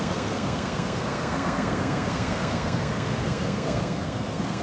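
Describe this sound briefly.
Ocean surf breaking on a sandy beach: a steady rushing wash of waves, with wind buffeting the microphone.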